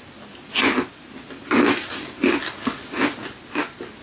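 Crunchy meringue being bitten and chewed close to the microphone: a string of short crunches, the loudest about two seconds in.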